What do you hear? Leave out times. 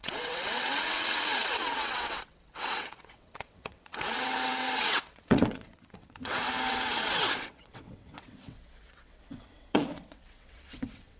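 A cordless drill/driver running in five short bursts, its motor pitch rising and falling in each, as a long screwdriver bit turns the screws of a drill's gearbox housing. Light clicks and handling of metal parts come before the first burst.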